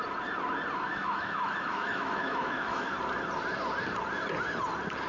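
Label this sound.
siren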